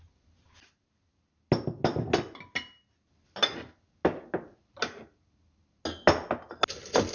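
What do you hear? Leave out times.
Kitchen work sounds.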